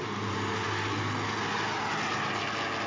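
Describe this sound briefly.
Two semi trucks' diesel engines at full throttle in a drag race, the engine note breaking and climbing again several times as they shift gears.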